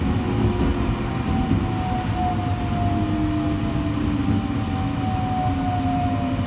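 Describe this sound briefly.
Inside the 285-series Sunrise Seto/Izumo electric sleeper train running at speed: a steady rumble and rush of wheels on the rails.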